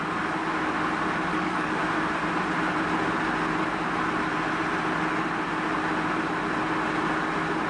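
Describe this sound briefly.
Mitsubishi Fuso Rosa minibus running, heard from inside the cabin: a steady diesel engine hum with road noise.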